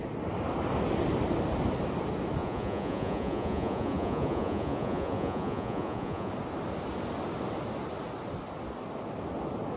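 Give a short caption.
Surf breaking and washing up a sandy beach.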